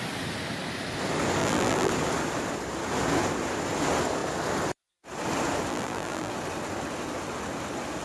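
Floodwater rushing and churning over a causeway and a weir, a steady loud wash of water noise. It is strongest in the first half and cuts out for a moment about five seconds in before resuming.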